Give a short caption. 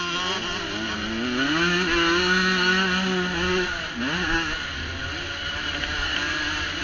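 A 125cc twin-shock motocross bike's two-stroke engine at racing speed.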